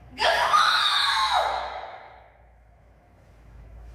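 A young karateka's kiai: one loud shout starting about half a second in and lasting about a second and a half, marking a strike in the kata Gankaku.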